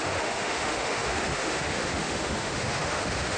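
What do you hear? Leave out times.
Small waves breaking and washing onto a sand and shingle beach, heard as a steady wash, with wind buffeting the microphone in low rumbles.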